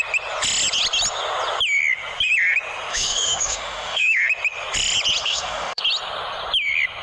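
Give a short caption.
Eyebrowed thrush singing.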